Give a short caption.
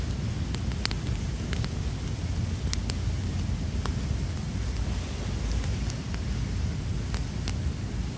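Wood log fire burning with a steady rush and irregular sharp crackles and pops.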